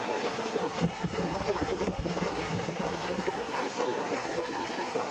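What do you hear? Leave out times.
Steady bubbling and running water from a row of aquarium tanks driven by air-powered sponge filters, over a steady hum.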